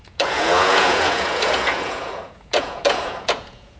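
Electric winch motor running for about two seconds. It starts suddenly, its whine rising and then falling as it winds down, and a few light metallic clicks follow.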